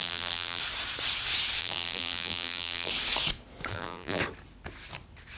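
Hand sanding of a veneered marquetry panel with a sanding block: a steady scratchy hiss for about three and a half seconds that then stops, followed by a knock or two.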